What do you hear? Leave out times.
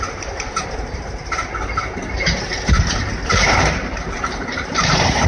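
Isuzu PDG-LV234N2 city bus's diesel engine idling steadily, with several short bursts of noise and a couple of dull thumps over it.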